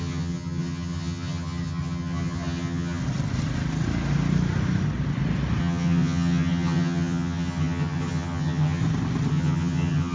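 A motor engine running steadily with a low rumble, getting a little louder about three and a half seconds in.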